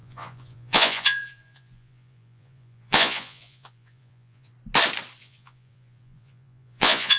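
Four suppressed rifle shots about two seconds apart from an FN SCAR fitted with a prototype .30-cal suppressor, each a sharp report with a short tail. A brief metallic ring follows the first and last shots: a steel target being hit.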